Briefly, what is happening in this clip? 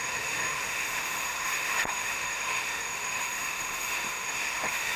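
Nacra 580 catamaran hulls rushing through the water under sail: a steady hiss of water and spray, mixed with wind on the microphone.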